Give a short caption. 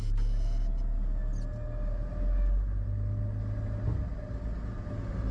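A four-wheel drive's engine running under load, heard from inside the cab, as the bogged vehicle is winched forward, with a steady whine over the rumble.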